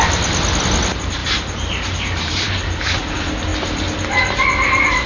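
Two drawn-out, wavering animal calls, one at the start and one of about a second and a half near the end, with a few light clinks of a metal spoon against ceramic bowls between them.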